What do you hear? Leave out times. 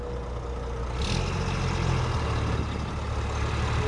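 Caterpillar 10.3-litre inline-six turbo diesel of a Sterling L9511 dump truck running.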